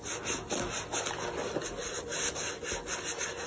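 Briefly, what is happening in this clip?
Gloved hands rubbing cream conditioner into the smooth leather of a vintage Coach Carnival crossbody bag. It is a faint, continuous soft rubbing with a few brief pauses.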